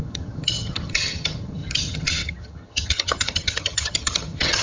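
Scattered clicks and taps. About three seconds in, a ratcheting PVC pipe cutter starts a fast run of sharp clicks as it is squeezed through white PVC pipe, with a few louder clicks near the end.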